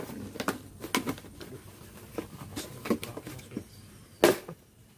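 Handling noises from a plastic bait bucket: a run of irregular light knocks and clatters, with one sharp knock about four and a half seconds in.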